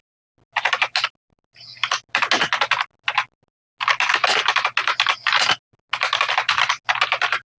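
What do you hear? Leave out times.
Computer keyboard typing: quick runs of keystrokes with short pauses between them, about six runs in all.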